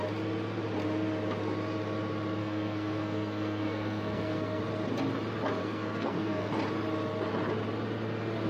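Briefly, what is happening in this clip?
A JCB JS175 excavator's diesel engine and hydraulics run with a steady drone while it digs soil.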